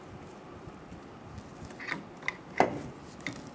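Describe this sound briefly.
Hand ratchet clicking in short runs as brake caliper bolts are run in.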